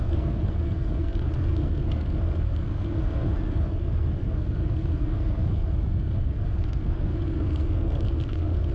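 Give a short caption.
Steady rumble of wind on the microphone and tyre noise from a bicycle being ridden, with faint light ticks now and then.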